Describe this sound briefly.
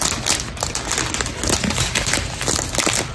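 Small clear plastic bags of diamond painting drills being handled and sorted, crinkling in irregular crackles throughout.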